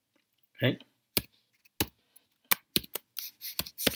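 Computer keyboard keystrokes as code is typed: a handful of sharp separate key clicks, irregularly spaced and closer together near the end.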